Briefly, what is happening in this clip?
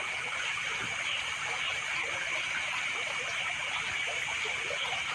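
Shallow river water splashing and sloshing in small irregular bursts as someone wades and works an electrofishing probe through it, with a steady high-pitched hum behind.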